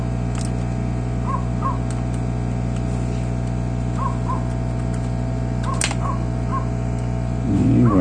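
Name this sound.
bird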